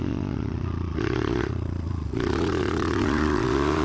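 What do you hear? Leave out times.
2014 Honda CRF125F dirt bike's single-cylinder four-stroke engine through a full FMF exhaust, revving hard under riding load. Its pitch climbs and drops back again and again as the throttle opens and closes through the gears, with a few brief dips.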